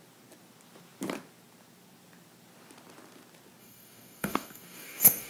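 A small metal key scraping and picking at plastic tape on a cardboard box: one brief scrape about a second in, then a cluster of scrapes near the end with one sharp click, the loudest sound.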